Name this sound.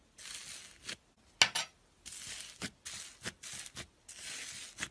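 slime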